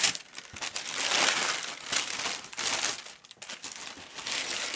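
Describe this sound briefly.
Tissue paper in a shoebox rustling and crinkling as hands unwrap a pair of trainers, in several bursts with short pauses between.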